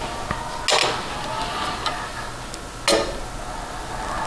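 Two sharp clicks, about two seconds apart, as the rivet gun and steel bucking bar are handled and set against the aluminium panel between rivet-gun bursts.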